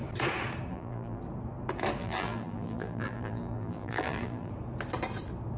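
A knife whacking a lemongrass stalk against a cutting board to bruise it and release its scent: a series of sharp, irregular knocks, several in pairs.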